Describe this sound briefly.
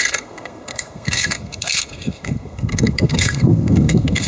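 Shotgun shells being thumbed one after another through the loading gate into the magazine tube of a Remington 1100 semi-auto shotgun: a run of sharp metallic clicks and clacks with handling knocks.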